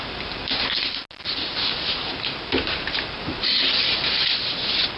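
Sheets of heavy printer paper rustling, with light scattered clicks and taps as hands handle a folded paper airplane and press tape down along it; a louder rustle comes about three and a half seconds in.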